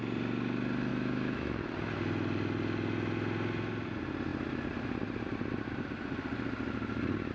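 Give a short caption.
Triumph Scrambler 1200 XC's 1200 cc parallel-twin engine running while ridden, recorded from the rider's seat.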